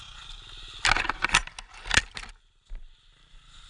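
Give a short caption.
Dirt bike engine running on a rocky trail, the pitch rising and falling with the throttle.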